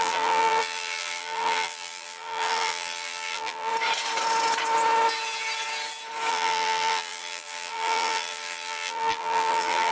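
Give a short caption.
Benchtop jointer running with a steady motor whine while a board is pushed across its cutterhead, the knives shaving the edge flat and square.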